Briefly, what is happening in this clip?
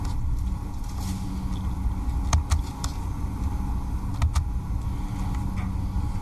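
Steady low rumble of room or microphone noise, with a few sharp clicks scattered through it.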